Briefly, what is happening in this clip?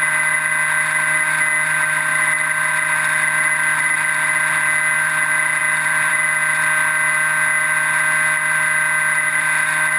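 Electric motor and propeller of a Skywalker V3 FPV wing, heard from the camera mounted on the plane. It runs at a steady throttle in cruise, a constant whine with several steady tones that never change in pitch or level.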